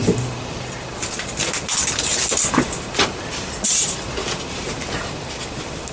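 Handling noises of paper sheets and a flag: a soft knock at the start, then a run of short paper rustles and crinkles, with the sharpest crinkle about three and a half seconds in.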